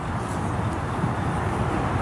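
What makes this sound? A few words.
ambient noise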